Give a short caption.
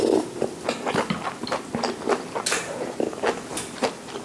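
Close-miked chewing and crunching of seokbakji, crisp radish kimchi, in runs of sharp crunchy bites with short pauses between them.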